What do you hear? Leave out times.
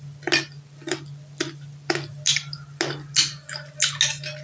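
A person chewing a mouthful of parijoto berry rujak close to the microphone.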